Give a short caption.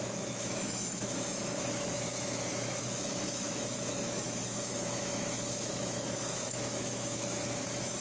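Electric chicken-cutting machine with a circular blade running steadily: a loud, constant machine whine with one steady mid-pitched tone, and a few faint brief knocks as chickens are fed through and cut into pieces.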